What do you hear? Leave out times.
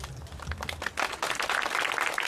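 Crowd applause.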